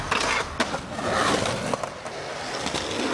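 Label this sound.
skateboard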